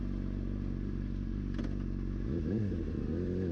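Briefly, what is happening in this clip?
Honda CBR600RR's inline-four engine pulling up through the gears.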